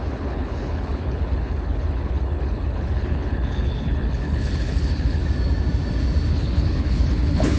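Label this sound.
freight train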